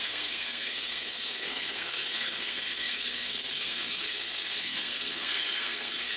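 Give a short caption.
Abrasive blast cabinet nozzle blasting aluminium oxide grit at about 80 PSI against a PVD-coated gun part, stripping the hard coating.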